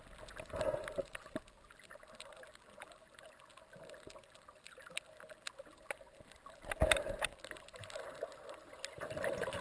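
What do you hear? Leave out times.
Muffled underwater noise picked up by a submerged camera: water moving and gurgling around it, with a few sharp knocks spread through.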